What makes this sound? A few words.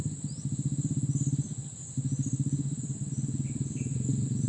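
drone and insects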